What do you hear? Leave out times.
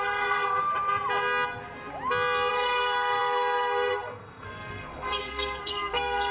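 Car horns honking in long held blasts from slowly passing cars.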